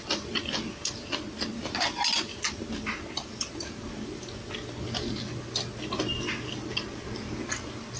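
Close-up eating sounds: scattered small clicks and taps from a spoon against a dipping-sauce bowl and plates, and from chewing, with a louder cluster of clicks about two seconds in.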